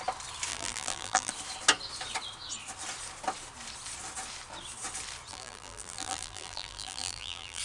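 Hand work fastening an exhaust hanger bracket under a car: scattered sharp metal clicks and scrapes, the loudest about one and a half seconds in, with a run of short high squeaks near the end.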